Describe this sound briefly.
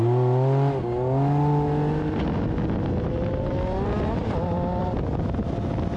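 Off-road buggy engine heard from on board while driving through sand dunes.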